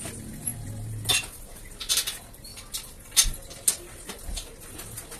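Steel rack parts clinking and knocking together as the mesh-sided frames are handled and fitted onto the steel rails: a run of sharp metallic clicks and knocks, the loudest about three and a half seconds in.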